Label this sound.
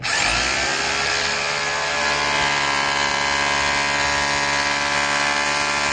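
rotary hammer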